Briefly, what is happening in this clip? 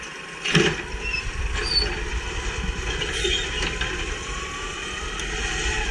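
Natural-gas automated side-loader garbage truck working a curb stop: the engine running and revving, the hydraulic arm's pump whining up and down in pitch as it grabs and tips a cart, with a few sharp clanks of the cart and arm.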